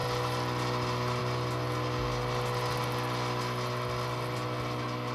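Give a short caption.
PACE Technologies GIGA vibratory metallographic polisher running: a steady electric hum with a dense buzz over it, with the specimen holders vibrating against the abrasive in the bowl.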